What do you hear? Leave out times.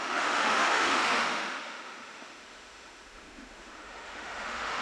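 Small waves breaking and washing up a sandy beach.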